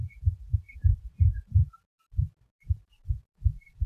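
A run of low, muffled thumps at an uneven pace, several a second, closest together in the first two seconds.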